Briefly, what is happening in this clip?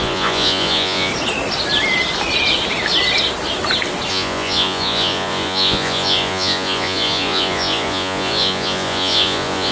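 A dense, steady background of many small birds chirping, rapid short high notes running on without a break, over a faint outdoor hiss.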